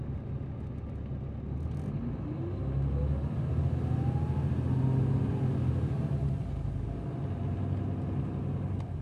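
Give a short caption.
A 2007 MCI D4500CL coach's Caterpillar C13 diesel engine, heard from inside the bus, running steadily under way.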